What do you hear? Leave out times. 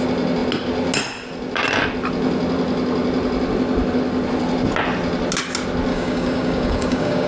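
Steel parts and hand tools clinking and knocking against a steel plate on a workbench: scattered sharp metal knocks.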